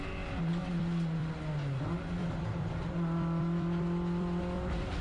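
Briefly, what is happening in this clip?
MG ZR 170 race car's K-series four-cylinder engine at full racing effort. The revs climb in long pulls and drop sharply at each gear change.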